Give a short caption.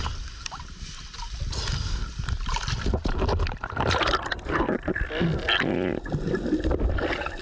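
Muffled underwater sound picked up through a camera housing: a heavy low rumble with gurgling and many short clicks. In the later part it gives way to open-air water sounds around an outrigger boat.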